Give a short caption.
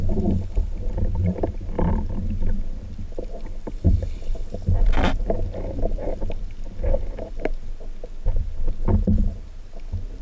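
Muffled underwater sound through an action camera's waterproof housing.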